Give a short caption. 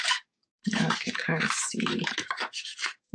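Paper and cardstock being handled: a run of rustling, sliding and scraping noises as a printed paper liner is creased with a bone folder and pulled free of a card cover.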